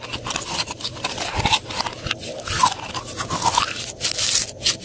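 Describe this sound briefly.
Clear glossy slime mixed with small foam beads, squeezed and pressed by hand.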